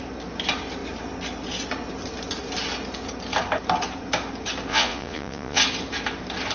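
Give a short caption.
Metal tongs clinking and scraping against an air fryer's basket as whole fried tilapia are turned over: scattered light clicks.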